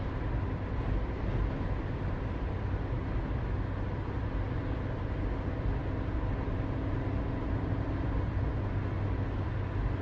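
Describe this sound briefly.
Steady low background rumble with a few faint steady hums running under it. There are no distinct events.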